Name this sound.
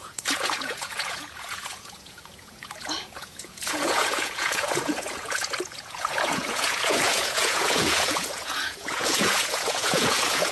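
water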